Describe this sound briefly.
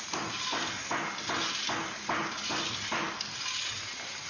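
Vertical sachet packing machine with a volumetric cup doser running, making a steady run of mechanical clacks and clinks.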